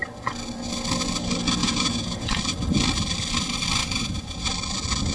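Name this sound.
ambient noise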